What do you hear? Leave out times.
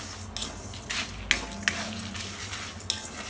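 A spatula scraping and stirring coriander seeds, toor dal and peppercorns as they dry-roast in a metal pan, for rasam powder. The seeds rattle.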